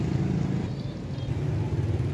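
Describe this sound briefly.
Motorbike engines running in street traffic.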